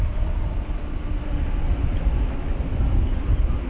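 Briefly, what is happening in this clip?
Wind buffeting the microphone, with the steady whine of a taxiing Boeing 787-9's twin jet engines at low thrust underneath.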